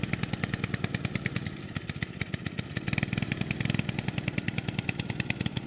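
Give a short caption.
Small outboard motor on a homemade drum pontoon boat, running steadily with a fast, even beat.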